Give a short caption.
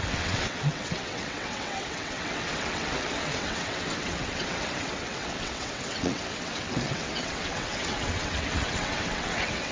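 Steady rain falling on garden foliage, with occasional louder drops splashing close by.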